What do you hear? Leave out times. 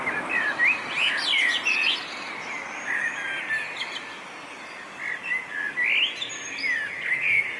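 Songbirds singing at dawn: short chirping phrases come again and again, sometimes overlapping.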